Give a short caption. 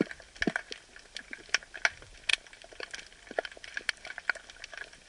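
Underwater sound picked up by a submerged camera.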